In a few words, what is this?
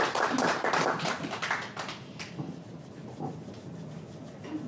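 applause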